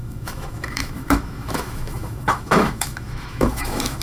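Handling noise on a tabletop: a series of short clicks and knocks as a plastic card case and a cardboard trading-card box are set down and moved. The loudest knock comes about a second in.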